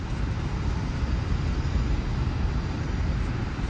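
Steady background noise, a low rumble with hiss and no distinct events, with a faint click just before the end.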